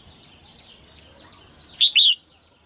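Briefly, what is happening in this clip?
Female red-whiskered bulbul calling to stir up males.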